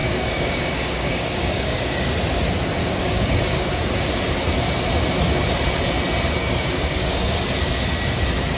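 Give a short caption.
Boeing 757-200's twin turbofan engines running at taxi power: a steady jet roar with a high whine.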